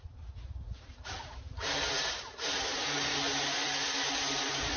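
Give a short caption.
Battery-powered pole trimmer cutting back overgrown shrub branches.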